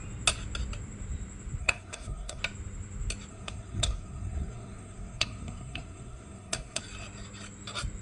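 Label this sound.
cutlery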